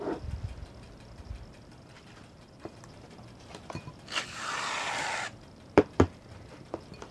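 Aerosol can of shaving cream spraying foam in one steady hiss lasting about a second, followed by two sharp knocks.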